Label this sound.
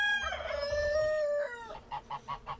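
rooster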